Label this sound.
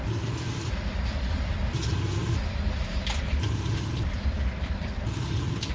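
machine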